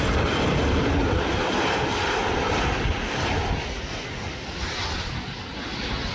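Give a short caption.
Boeing 767 freighter's twin jet engines on final approach. The engine noise swells as the jet comes in low.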